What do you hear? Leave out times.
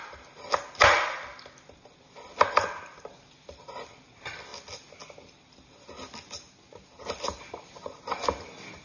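Chef's knife chopping vegetables on a wooden cutting board.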